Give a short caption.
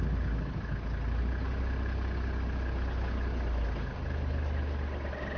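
Vehicle engine running at idle, a steady low drone.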